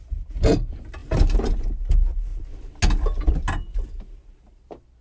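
Ford Super Duty fold-down center seat being pulled loose and lifted out of the cab: its metal frame, brackets and latches clunk and rattle in a series of knocks over the first four seconds, then quieter near the end.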